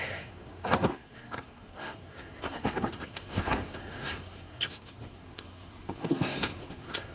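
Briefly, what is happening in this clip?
Scattered small clicks, taps and rustles of hands handling metal washers and screws on an aluminium turntable ring lying on a board.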